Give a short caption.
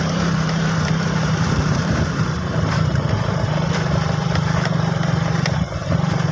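Motorcycle engine running steadily while the bike is ridden along a road, a constant low hum heard from the rider's seat, with wind and road noise over it.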